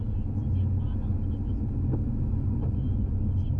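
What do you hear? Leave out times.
Car driving, heard from inside the cabin: a steady low engine and tyre rumble on a wet, slushy road.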